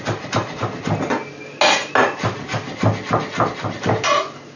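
Chef's knife chopping fresh spearmint on a wooden cutting board: quick repeated taps of the blade on the board, about three or four a second, with one harder knock near the middle, stopping shortly before the end.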